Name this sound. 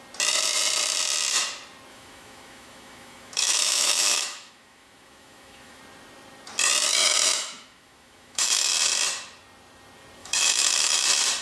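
welder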